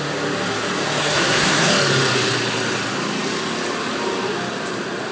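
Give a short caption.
Motor scooter passing close by.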